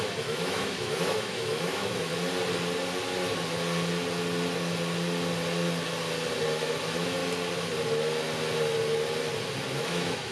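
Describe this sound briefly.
Ferrari 126C4's 1.5-litre twin-turbo V6 running, blipped again and again with short rising revs.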